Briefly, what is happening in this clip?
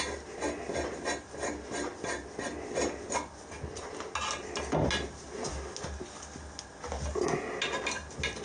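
Light metal clinks, taps and scrapes as a steel vice jaw plate is fitted to a machine vice and its screws are turned in with a hex key.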